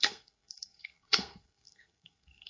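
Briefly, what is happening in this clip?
Close-up chewing of a peanut butter, ham and cheese sandwich on soft bread, with sharp wet mouth smacks.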